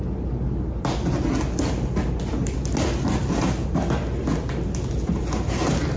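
Scissors slicing along the packing tape on a cardboard box, an irregular run of clicks and scratchy scraping of blade on tape and cardboard that starts about half a second in.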